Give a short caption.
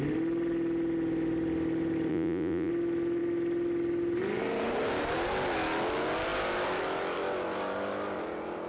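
V8 engines of a Chrysler 300 SRT8 and a Jeep Grand Cherokee Trackhawk held at steady revs on the drag-strip start line.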